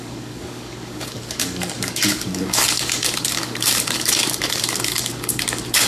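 Foil wrapper of a Bowman baseball card pack crinkling as it is handled and torn open, a run of short irregular crackles starting about one and a half seconds in.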